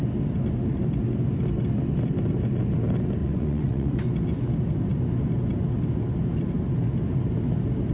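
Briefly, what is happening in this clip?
Steady low rumble of jet airliner cabin noise in flight, the engines and rushing airflow heard from inside the cabin at a window seat.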